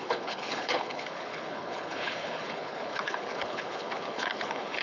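A few small clicks and scrapes as a debris-caked plastic cover on a chainsaw's clutch housing is worked loose by hand. A steady background hiss runs underneath.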